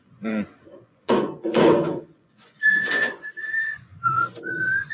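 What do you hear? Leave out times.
A person whistling a short tune in a few phrases, with thin, pure notes that waver up and down.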